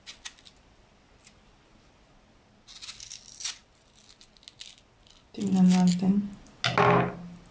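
A knife cutting through a hand-held slice of watermelon, a short scraping cut about two and a half seconds in, after a few light clicks. Near the end a woman's voice sounds briefly twice, the loudest sounds here.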